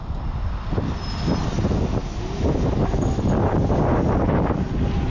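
Wind rushing and buffeting over the microphone with road and traffic noise during a motorbike ride in traffic.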